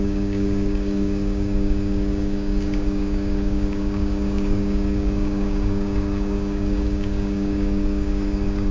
quiet village of Bordeira at night, near by a power pole, electric hum (Sony PCM D50, Primo EM172)
Portugal, 28 October 2017